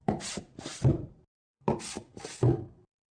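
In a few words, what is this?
knock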